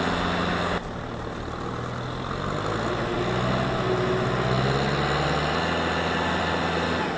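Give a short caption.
Kubota M6040 SU tractor's four-cylinder diesel engine working under load while harrowing, its pitch rising and falling as the revs change.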